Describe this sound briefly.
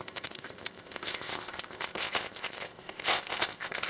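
Plastic candy wrapper crinkling and crackling in the hands as it is unwrapped, a dense run of irregular crackles.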